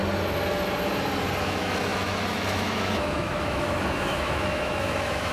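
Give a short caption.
Steady engine and heavy vehicle noise with a low hum and occasional gliding engine tones. The sound changes abruptly several times.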